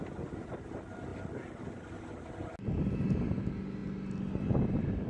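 Motorboat engine running under wind noise on the microphone; about three seconds in, an abrupt cut to louder low wind buffeting on the microphone with a steady low hum.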